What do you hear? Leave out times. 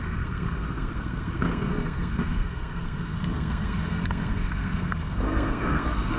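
Motocross bike engine ridden at race pace and recorded from the rider's helmet, its pitch rising and falling over and over as the throttle opens and closes and the gears change.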